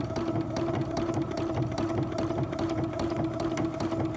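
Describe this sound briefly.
Electric sewing machine stitching steadily in free-motion embroidery: an even motor hum with rapid, regular needle clicks.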